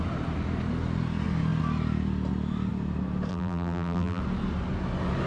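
A vehicle engine running at a steady idle, a continuous low drone.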